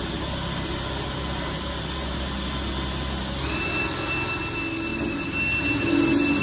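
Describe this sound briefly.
Cordless drill boring a hole through a kitchen cabinet door for a handle.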